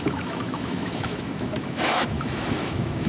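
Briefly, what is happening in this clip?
Small electric trolling motor, rated at 17 lb of thrust, driving a kayak, with water rushing past the hull.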